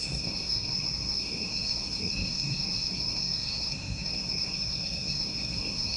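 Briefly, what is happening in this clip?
Night chorus of crickets.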